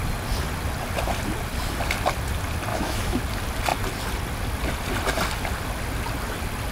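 Dogs wading and swimming in shallow creek water, with a string of small irregular splashes and sloshes over a steady low rumble.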